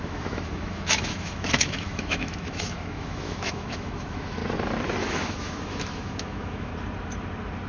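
Sharp plastic clicks and a short rubbing rustle from handling a small GPS module box and its cable, over a steady low hum in a car cabin. The loudest click comes about a second in, two more follow close together, and the rustle comes about four and a half seconds in.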